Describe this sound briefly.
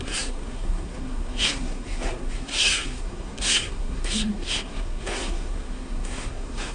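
Fingers pressing, rubbing and crumbling molded kinetic sand shapes.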